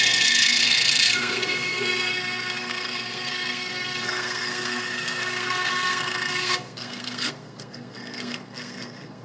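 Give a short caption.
Vertical band saw cutting a sheet of 5052 aluminum. After a few clicks the saw runs steadily.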